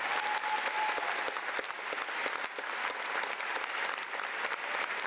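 A large audience applauding: a dense, steady clatter of many hands clapping, with a brief held tone about half a second in.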